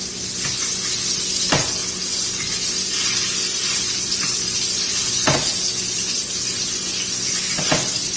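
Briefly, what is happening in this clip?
Salmon fillets searing in hot oil in a frying pan: a steady sizzle, with a few short clicks now and then.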